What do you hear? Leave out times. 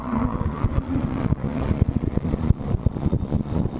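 Built Duramax diesel pickup engine held and revved at the drag strip starting line, with turbo whistles gliding upward.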